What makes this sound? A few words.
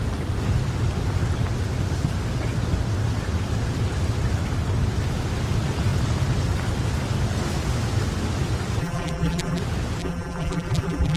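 rain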